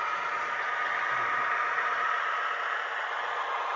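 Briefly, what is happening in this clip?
Sound decoder in a Roco model of the SNCF X 2800 diesel railcar playing a diesel engine sound through the model's small loudspeaker as the railcar runs.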